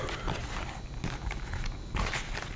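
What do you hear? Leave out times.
Soft rustling and a few light, irregular taps of cloth baseball caps being handled, one snapback taken off and another cap put on.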